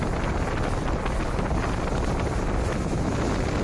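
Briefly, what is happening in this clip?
Loud, steady wind buffeting the microphone aboard a center console boat running across open water.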